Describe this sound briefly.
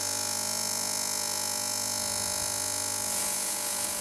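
ZIM-500 hammer-type grain grinder running steadily under load, milling a mixed grain feed of sunflower seeds and corn as it flows down from the hopper: a steady hum with a dense, even hiss of grain being ground.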